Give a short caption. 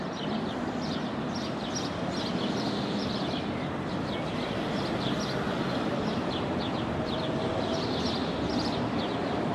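Steady rush of shallow river water running over stones and riffles, with small birds chirping again and again over it and a few short whistled calls.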